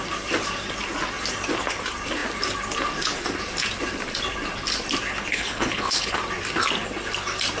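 Eating sounds: people chewing and biting into fried chicken, with irregular short crunches and clicks.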